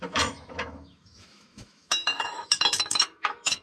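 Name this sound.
hammer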